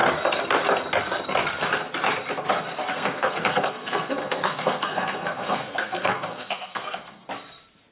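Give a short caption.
Hand-cranked wooden slinky escalator running.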